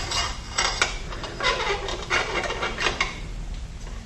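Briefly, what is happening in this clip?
Steel T-handle hex keys clicking and clattering as they are pushed into their holder. There is a quick run of light clicks.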